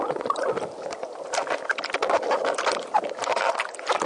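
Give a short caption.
Ocean surf washing in a high hiss.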